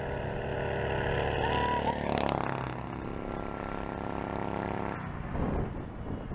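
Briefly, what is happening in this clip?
The small engines of a souped-up riding lawn mower and a 90cc Honda ATV at full throttle, rising in pitch and growing louder as they race closer.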